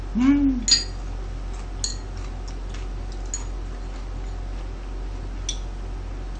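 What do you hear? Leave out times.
Metal cutlery clinking on plates and side-dish bowls in light, scattered clicks, over a steady low hum.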